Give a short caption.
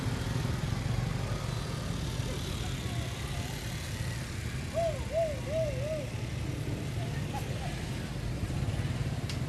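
Busy outdoor market ambience: a continuous low rumble of motorbike and traffic engines, with scattered snatches of distant voices and chatter.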